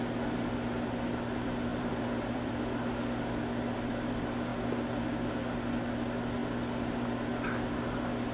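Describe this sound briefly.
Steady low hum with an even hiss over it, like a running fan or appliance, unchanging throughout.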